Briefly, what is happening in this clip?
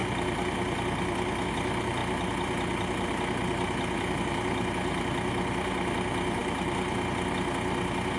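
Detroit Diesel Series 60 engine of an MCI D4000 coach, heard from inside the bus.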